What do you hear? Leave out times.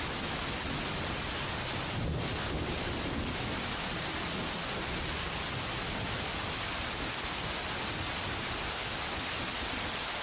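Heavy rain pouring steadily in a dense, even hiss.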